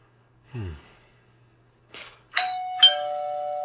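Two-tone doorbell chime: a ding-dong about two seconds in, the second note half a second after the first, both ringing on. It signals a visitor at the door.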